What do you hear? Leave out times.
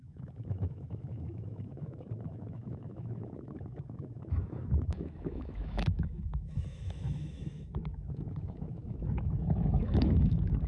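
Underwater sound from a hand-held camera in shallow sea water: a steady low rumble of moving water with crackling bubbles.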